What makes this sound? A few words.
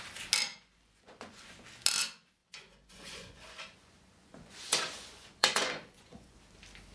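reamer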